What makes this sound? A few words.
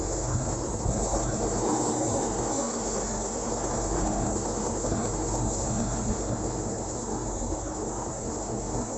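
ocean waves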